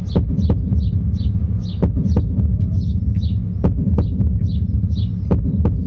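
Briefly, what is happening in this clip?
A loud, low, steady throbbing hum fills the minute of silence. Birds chirp repeatedly above it, and there are a few scattered clicks.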